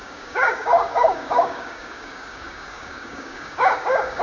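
A dog yapping: two quick runs of about four short, high barks each, one starting about half a second in and the other near the end.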